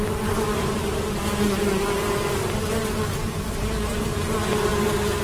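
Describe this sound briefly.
Many honeybees flying and foraging together, buzzing in one continuous, steady hum of overlapping wingbeats.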